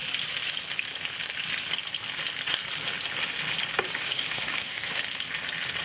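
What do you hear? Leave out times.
Chicken pieces sizzling steadily in hot oil in a frying pan as they brown, with crackles and a few faint clicks.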